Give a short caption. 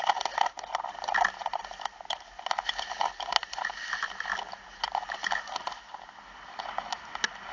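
Skis scraping over hard-packed groomed snow during a downhill run, a continuous rasping hiss that rises and falls in loudness with the turns.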